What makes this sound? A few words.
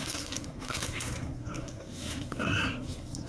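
foil wrapper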